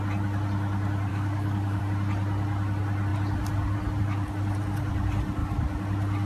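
Steady low background hum, with faint uneven bumps and rustles in the middle.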